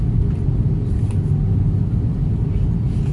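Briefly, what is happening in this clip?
Steady low rumble inside a jet airliner's cabin: the engines running at low power while the plane is on the ground before takeoff.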